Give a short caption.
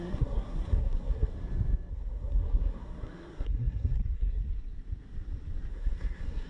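Kubota M6040SU tractor's four-cylinder diesel engine running hard while its rear wheels spin in deep mud, with wind buffeting the microphone.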